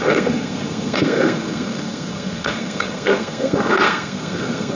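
Small neodymium magnet balls clicking as they snap onto a cluster of magnet balls. About six faint, sharp clicks come at uneven intervals, the loudest about four seconds in.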